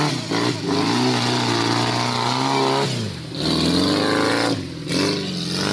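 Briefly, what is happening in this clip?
Off-road 4x4 jeep engines revving hard again and again, the pitch climbing and falling back, as the jeeps labour through deep mud ruts.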